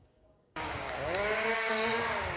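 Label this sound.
chainsaw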